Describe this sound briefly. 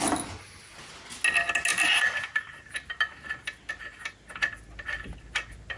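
Metal hand tools on a Unimog 421 clutch cover and its bolts.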